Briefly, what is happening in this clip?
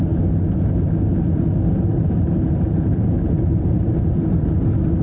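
Airbus A321 cabin noise during the climb: a steady, loud, low rumble of engines and airflow.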